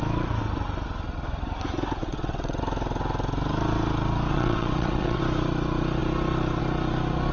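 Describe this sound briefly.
AJS JSM 125 dirt bike's 125cc single-cylinder engine running under way on a dirt trail, its revs rising and falling several times as the throttle opens and closes.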